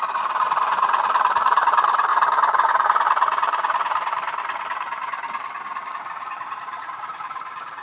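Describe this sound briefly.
Hornby HM7000 sound decoder playing a Class 20 diesel engine sound through a model locomotive's small speaker, mixed with the running noise of the model train on the track.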